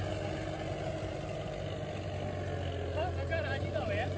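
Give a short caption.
VST Zetor 5011 tractor's three-cylinder diesel engine running steadily under load while pulling a tine cultivator through dry field soil. Its pitch wavers slightly a few times.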